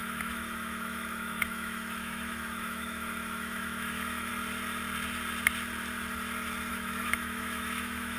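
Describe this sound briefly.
ATV engine running at a steady cruising speed, an even drone that hardly changes pitch. A few sharp clicks now and then stand out above it.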